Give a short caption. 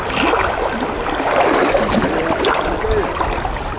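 River water splashing and swishing around the legs of a person wading knee-deep across the current, uneven, with scattered small clicks.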